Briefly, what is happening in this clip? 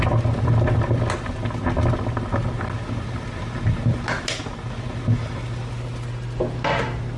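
Kitchen dishes and utensils clattering.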